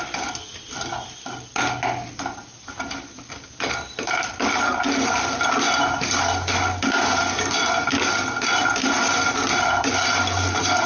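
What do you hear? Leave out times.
Wooden spatula stirring hard, sun-dried urad-dal dumplings (bori) around a nonstick kadai as they fry in a little mustard oil, with rapid knocks and scrapes of the dumplings and the spatula against the pan.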